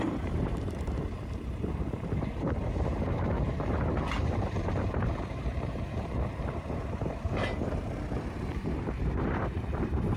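John Deere 310L backhoe loader's diesel engine running while its hydraulics raise the backhoe boom and lower a rear stabilizer leg, with a few short knocks along the way.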